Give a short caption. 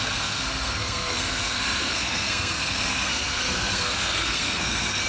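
Stainless steel three-dimensional motion drum mixer running, its drive and swinging drum giving a steady mechanical noise with faint steady tones.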